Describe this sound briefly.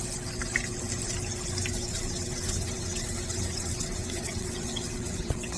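Small tabletop water fountain running: water trickling steadily, with a steady low hum from its submersible pump and a few faint drips.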